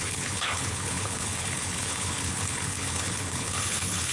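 Mustard greens and egg sizzling in hot oil in a wok, stirred with a metal spatula that scrapes the pan sharply about half a second in.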